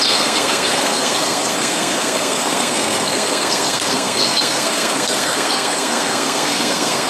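Steady outdoor ambience, a soft even hiss with a few faint, short bird chirps.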